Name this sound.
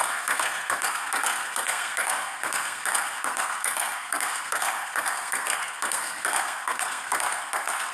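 ping-pong ball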